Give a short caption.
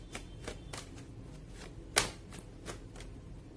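A tarot deck shuffled by hand, the cards making sharp clicks and snaps.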